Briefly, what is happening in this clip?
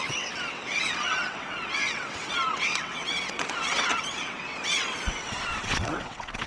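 A large flock of gulls calling, many short cries overlapping without a break.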